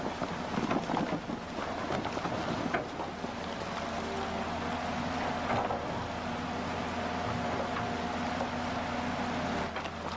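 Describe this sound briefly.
A hydraulic JCB excavator's engine running while its steel bucket shoves stones about in shallow river water, with water rushing over the rocks and scattered knocks of stone through it.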